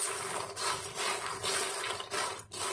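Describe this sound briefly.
Puffed lotus seeds (makhana) being stirred and roasted in a wok with a silicone spatula: an uneven, scratchy rustling and scraping as the light seeds tumble against the pan and each other while they roast crisp.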